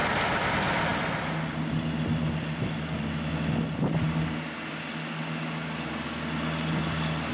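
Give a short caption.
Engines of the vehicles in a helicopter tow convoy, a truck and tow tractors, running past at walking pace.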